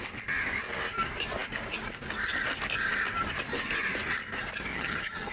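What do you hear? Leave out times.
A person eating rice and curry by hand: wet chewing and lip-smacking, with the squish of fingers mixing food on the plate.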